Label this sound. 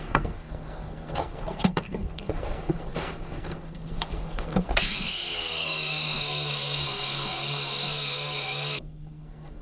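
angle grinder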